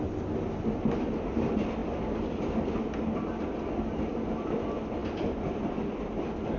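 Vintage electric trolley car running along the track, heard from inside its wooden cab: a steady rolling rumble of wheels on rail with occasional clicks.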